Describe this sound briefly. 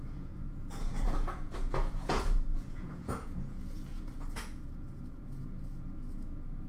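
Hockey card pack wrapper crinkling as it is torn open.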